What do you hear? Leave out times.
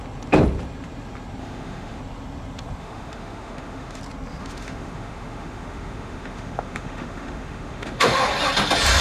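A few sharp knocks.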